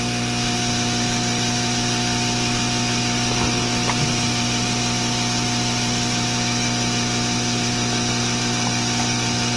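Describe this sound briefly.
Sparkfun hot air rework station blowing hot air onto a circuit board: a steady hum with an even airy hiss. The board is being heated to melt the solder under a chip so that it can be removed.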